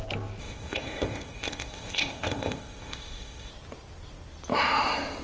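Lug crimping tool being worked on a cable lug: a few sharp metallic clicks with a brief ring, spaced about a second apart, then a short breathy hiss near the end.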